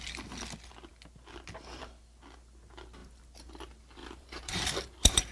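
Close-up crunching and chewing of crisp breakfast cereal (Pumpkin Spice Special K), soft and irregular at first, with a louder spell of crunching and a single sharp click near the end.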